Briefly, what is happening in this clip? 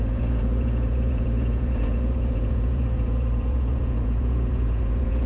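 John Deere 270 skid steer's diesel engine running steadily, heard from the operator's seat: a loud low drone with a steady whine above it.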